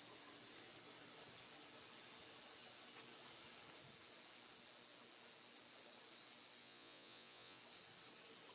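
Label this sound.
cicada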